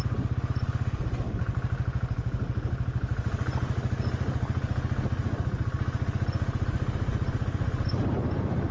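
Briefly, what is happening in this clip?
Motorcycle engine running steadily with a fast, even low beat while riding over a rough dirt road.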